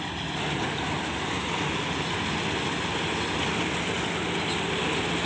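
Kuldeep combine harvester's diesel engine and threshing machinery running steadily, getting slightly louder about half a second in.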